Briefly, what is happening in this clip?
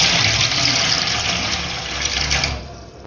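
Tap water running into a pressure cooker pot of rice while a hand swishes and rubs the grains, which is the rinsing of raw rice.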